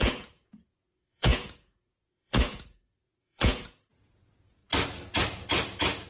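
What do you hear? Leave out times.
Tokyo Marui Night Warrior gas-blowback airsoft pistol firing on green gas (Smart-Gas).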